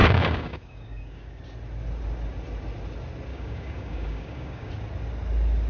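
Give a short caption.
Low, uneven outdoor rumble.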